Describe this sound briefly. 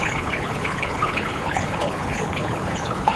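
Water trickling and dripping like a small brook, an even wash dotted with small splashes and ticks. A few faint, short high chirps come through.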